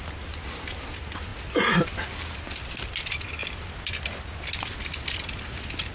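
Scattered light clicks and clinks of trad climbing gear (carabiners and cams on a harness) and scuffs on rock as a climber starts up the route, with one louder, brief sound about one and a half seconds in that drops in pitch.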